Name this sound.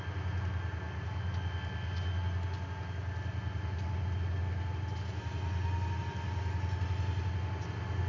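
freight train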